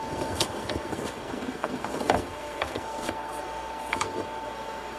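Clicks and knocks of a wire filter shaker bar being set into a vacuum's filter and drum, about five in all, the loudest about two seconds in. A steady high hum sounds underneath.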